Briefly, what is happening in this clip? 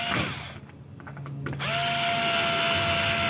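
Small cordless screwdriver driving screws into a wooden handle.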